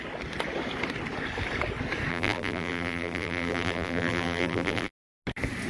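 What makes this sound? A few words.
rain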